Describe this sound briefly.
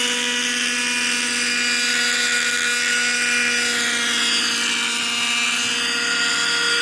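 Thunder Tiger Raptor 50 nitro RC helicopter in flight: a steady, high engine and rotor whine whose tone sweeps up and down as the helicopter moves back and forth.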